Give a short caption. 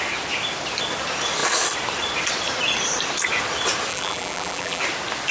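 Close-up eating sounds of a person eating fish curry by hand: repeated lip smacks and wet chewing clicks.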